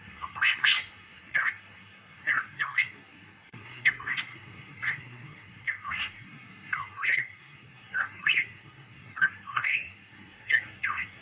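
Variable pitohui calling repeatedly: a string of short, sharp notes that sweep up and down, about one or two a second, some in quick pairs.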